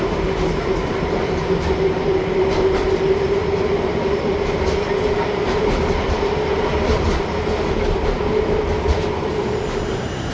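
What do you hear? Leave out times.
Škoda 15T tram running, heard from inside: a steady rumble of wheels on the rails under a steady whine.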